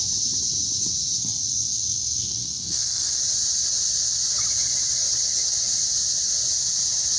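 Lard heating in an aluminum skillet on a camp stove, coming up to a sizzle: a broad frying hiss swells in near the end. Under it runs a steady high-pitched whine.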